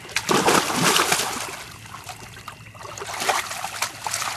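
Shallow river water splashing and trickling as a large catfish is lowered back in by hand and released, loudest in the first second, with smaller splashes again a few seconds later.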